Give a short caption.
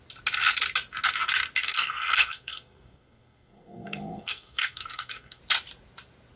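Hard plastic clicking and snapping as a DX Engine-Oh transforming robot toy's parts are folded and clicked into place by hand, in about six short flurries of clicks and rattles with pauses between.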